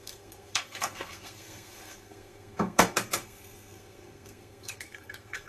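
Clinks and knocks of kitchen utensils and eggs against a mixing bowl while eggs are worked into flour for crêpe batter. There is a cluster of sharp knocks about two and a half seconds in and a run of lighter clicks near the end.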